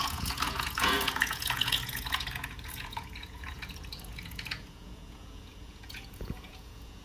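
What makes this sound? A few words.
pouring liquid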